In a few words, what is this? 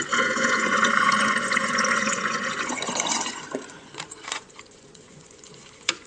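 running water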